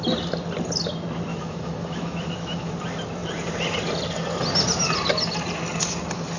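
Small birds chirping with short high calls, a few near the start and a busier run a little after the middle, over a steady low hum.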